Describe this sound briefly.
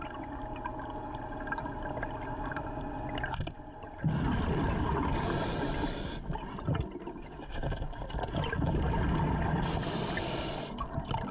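Scuba diver breathing underwater through an Atomic regulator.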